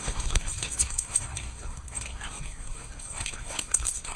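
A dog playing close to the microphone: irregular rustling and clicking over a low rumble.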